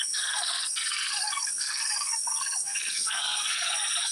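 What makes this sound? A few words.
animal calls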